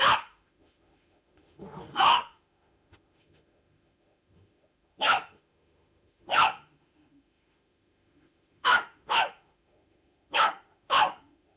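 Golden retriever puppy barking, eight short single barks at uneven spacing, the later ones in quick pairs.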